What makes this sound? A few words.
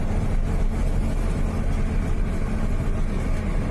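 engine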